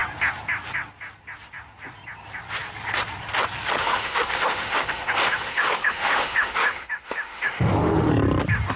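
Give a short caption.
Spotted hyena calling.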